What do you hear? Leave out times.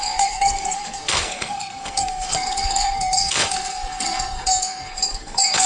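Bells on a grazing flock of sheep and goats ringing steadily.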